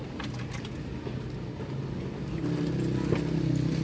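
Motor vehicle engine running steadily, a low hum that grows louder about halfway through.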